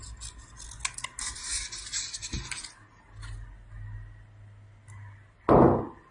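Scissors snipping paper and paper rustling, with the scissors set down on the table with a knock about two and a half seconds in. A loud sharp thump about five and a half seconds in.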